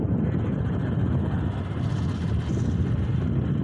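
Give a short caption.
Suzuki motorcycle's single-cylinder engine running, starting suddenly at the outset and holding a steady note.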